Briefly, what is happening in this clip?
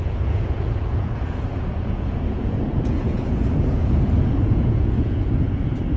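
Pratt & Whitney PW4060 turbofans of a departing Boeing 767-300ER: a steady low jet rumble as the airliner climbs away.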